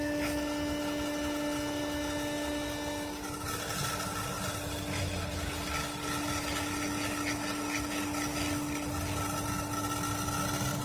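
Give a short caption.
Homemade CNC engraver at work: the spindle motor runs with a steady hum while the bit cuts into clear plastic, and the laser-printer stepper motors driving the X and Y axes whine.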